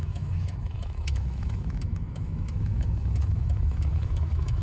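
Road and engine rumble heard from inside a moving Mercedes-Benz car: a steady low drone.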